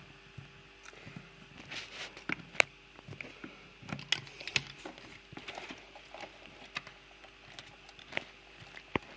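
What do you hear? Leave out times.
Irregular clicks, taps and scrapes of fingers and a screwdriver on the plastic parts and wiring connector of a dishwasher's heater pump, working the temperature sensor loose, over a faint steady hum.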